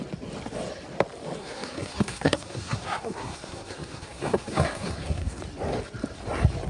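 Two yaks fighting: a series of sharp knocks as their horns clash, among heavier thuds of bodies and hooves on turf.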